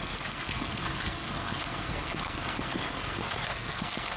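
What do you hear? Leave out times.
Hoofbeats of several horses cantering on a dirt arena, a run of dull thuds as they pass the microphone.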